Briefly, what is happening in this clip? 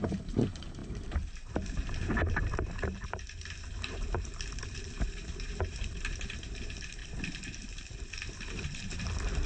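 Underwater sound through a camera housing as a spearfisherman dives and swims: water rushing past in a steady low rumble, with many scattered clicks and crackles.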